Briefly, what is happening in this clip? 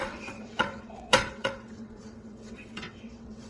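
A frying pan and plastic spatula knocking and clattering as an omelette is slid from the pan onto a plate: several sharp knocks.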